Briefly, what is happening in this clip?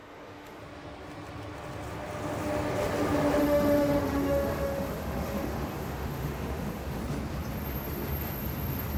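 HŽ 1141-series electric locomotive hauling a container freight train approaches and passes close by.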